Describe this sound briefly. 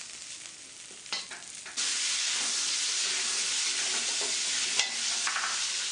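Food sizzling as it fries in hot oil in a pan.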